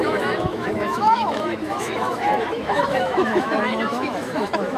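Several people talking at once, overlapping conversational chatter of onlookers close to the microphone.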